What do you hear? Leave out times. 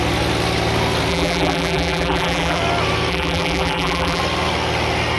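Sonalika and Swaraj 855 diesel tractors running hard under full load as they pull against each other in a tractor tug of war, a steady heavy engine drone with no let-up. Crowd voices are heard faintly over it.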